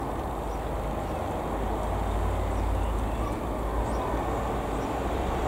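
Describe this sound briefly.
1946 Aeronca 11AC Chief's Continental A-65 four-cylinder engine and propeller running steadily overhead, growing slowly louder as the plane approaches.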